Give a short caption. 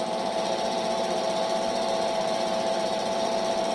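Cine film projector running: a steady mechanical whirr over a constant hum.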